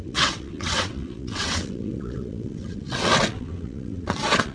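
Snow crunching and scraping in five short, unevenly spaced rasps over a steady low rumble.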